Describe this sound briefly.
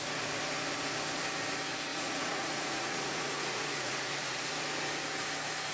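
Chiun Fong CBL-1150H automatic hydraulic back-knife wood-turning lathe cutting a spinning wooden spindle, a loud, steady noise of knives on wood.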